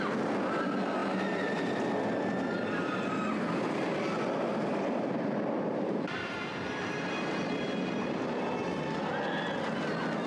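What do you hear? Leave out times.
Nemesis, a Bolliger & Mabillard inverted steel roller coaster, with its trains running on the track: a loud, continuous rumble.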